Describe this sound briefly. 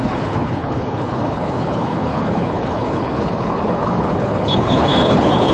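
Busy road traffic running steadily, a continuous rumble of engines and tyres on the road.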